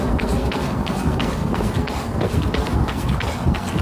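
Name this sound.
footsteps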